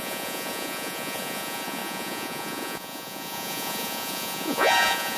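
Shallow rocky stream rushing steadily over stones. About four and a half seconds in comes one short, rising vocal cry.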